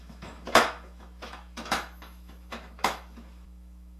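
Metal hand tools clinking and clattering as they are rummaged through in a plastic toolbox: about five sharp clinks, the loudest a little under a second in, the last just after three seconds.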